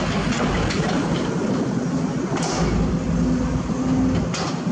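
Sumitomo SH210 hydraulic excavator's diesel engine running steadily under load, with a couple of sharp clanks from the working machine about two and a half and four and a half seconds in.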